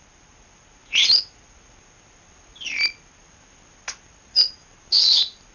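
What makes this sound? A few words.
parrot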